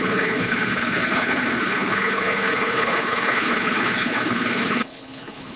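Fish cake production machinery running with a steady mechanical hum and whine made of several constant tones. It cuts off sharply about four and a half seconds in, leaving a much quieter background.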